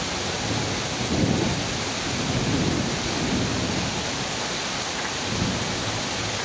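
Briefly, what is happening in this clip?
Heavy rain pouring steadily.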